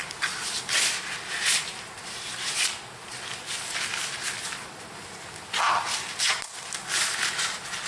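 Disposable gloves rustling as they are peeled off the hands, then a thin plastic bag crinkling as they are stuffed into it near the end: irregular short rustles and crinkles.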